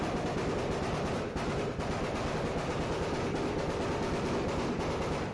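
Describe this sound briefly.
A drift car's engine revving hard and very loud.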